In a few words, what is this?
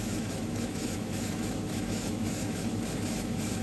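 laser engraver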